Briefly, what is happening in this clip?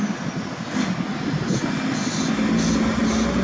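Heavy truck's diesel engine running as it pulls away and drives off, with repeated short hisses of air from its brakes.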